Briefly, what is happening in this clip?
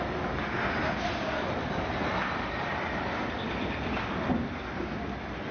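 Motor-driven wooden oil press (chekku) running steadily: the wooden pestle grinding as it turns in the stone mortar.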